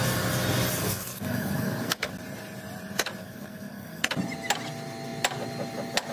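A steady hiss with a low hum for about two seconds, then about six sharp knocks at uneven intervals.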